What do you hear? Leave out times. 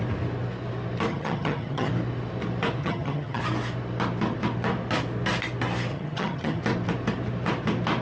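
Metal spatulas chopping, tapping and scraping on a steel rolled-ice-cream cold plate as chocolate is chopped into the freezing cream base and the mixture is scraped together. Rapid, irregular metal clicks and scrapes over a steady low hum.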